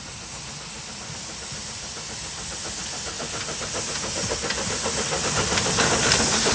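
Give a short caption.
A 1936 Henschel Preller narrow-gauge steam locomotive approaching and passing close with its train, hissing steam over the working of the engine. It grows steadily louder.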